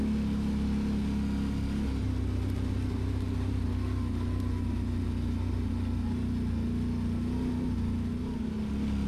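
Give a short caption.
Engine of a 2024 Can-Am Outlander 850 XMR ATV, a V-twin, running under way on a trail.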